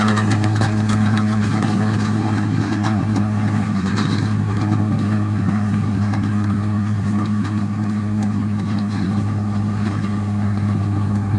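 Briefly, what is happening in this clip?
Fiat 110-90 turbo tractor's six-cylinder turbo diesel engine running under load.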